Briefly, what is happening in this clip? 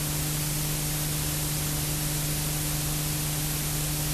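Steady hiss with a constant low hum and nothing else: the blank sound track of an old silent cine film transferred to video, with no sound of the racing outfits.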